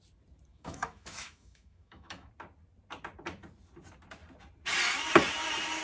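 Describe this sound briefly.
Small clicks and scrapes of a hand screwdriver working the screws of a mini split indoor unit's plastic housing.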